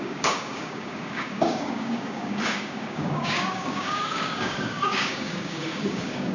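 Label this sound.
room noise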